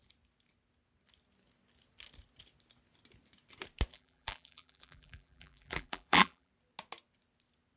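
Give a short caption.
Clear sticky tape being pulled off a desktop dispenser and torn off, in irregular scratchy crackles.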